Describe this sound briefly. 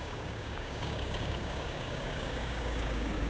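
White passenger van driving up the street, its engine rumble and road noise growing steadily louder as it comes close.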